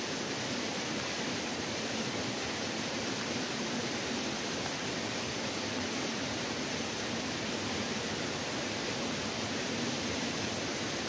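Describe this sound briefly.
Steady, even rushing noise that holds at one level with no breaks.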